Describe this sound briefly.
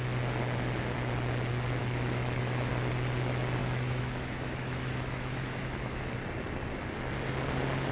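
Motor and propeller of a radio-controlled model Cessna, heard from its on-board camera: a steady drone that steps up and down in pitch several times, over a constant rush of wind noise.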